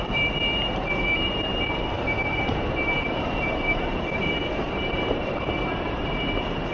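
A vehicle running steadily, with a constant high whine at two pitches, one of them flickering on and off.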